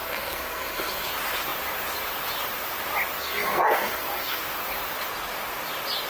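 A single short animal call about three and a half seconds in, the loudest sound here, over a faint background of scattered bird chirps.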